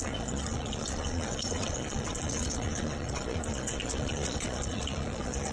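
Miniature dachshund eating soft chicken meatballs and vegetables from a stainless steel bowl: faint, irregular wet smacking and chewing clicks over a low steady background hum.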